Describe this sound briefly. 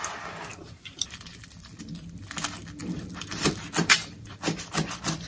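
Toasted sandwich bread crackling and crunching as a sauced buffalo chicken sandwich is pressed down and split in half.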